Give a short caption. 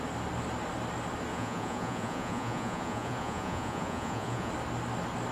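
Steady outdoor night ambience: a constant low hum and rumble with a thin, steady high-pitched whine over it, and no distinct events.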